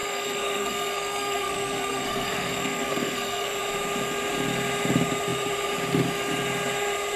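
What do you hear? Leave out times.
Electric hand mixer running steadily, its beaters whipping egg whites and cream of tartar into meringue in a plastic bowl. The motor's even whine holds, with an uneven low churning as the beaters move through the bowl.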